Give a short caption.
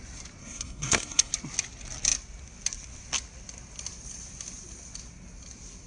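Scattered cracks and snaps of twigs and brush as a unicycle is ridden down a dirt trail through tall grass, over a steady high hiss.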